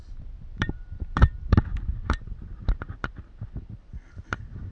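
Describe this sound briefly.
Irregular sharp knocks and clicks carried through the handlebar camera mount of a parked dirt bike, about fifteen in all.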